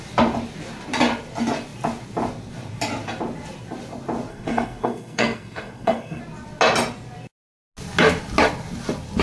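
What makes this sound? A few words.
spoon in pan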